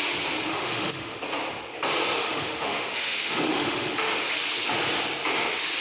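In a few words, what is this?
water spray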